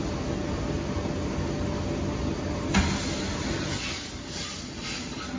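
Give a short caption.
Heavy stationary engine running steadily with a dense low mechanical rumble.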